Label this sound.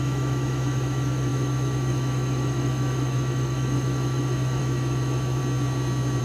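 machine hum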